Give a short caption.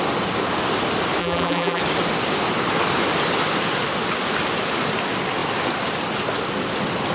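Sea surf breaking and washing over a rocky shore: a steady, continuous rush of waves.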